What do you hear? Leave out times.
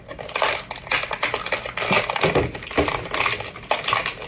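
Stiff clear plastic toy packaging crackling and crinkling as a figure is worked out of it by hand, in irregular sharp crackles and clicks.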